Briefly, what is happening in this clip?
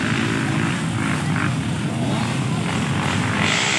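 Several dirt bike engines running at once, a steady low drone.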